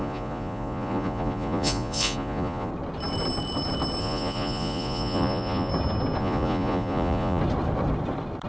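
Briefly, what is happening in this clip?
Steady low hiss with a few sharp clicks.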